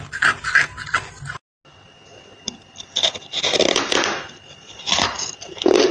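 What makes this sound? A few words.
freezer frost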